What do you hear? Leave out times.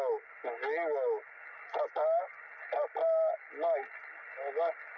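A distant station's voice received on single-sideband through a Yaesu FT-817 on the 20 m amateur band: thin, narrow-band speech over a steady hiss of band noise.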